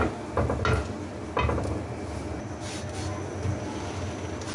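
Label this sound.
bread on griddle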